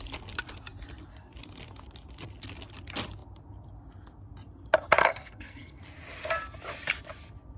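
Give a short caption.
A metal spoon clinking and scraping against a small nonstick skillet as cooked burrito filling is scooped out onto tortillas.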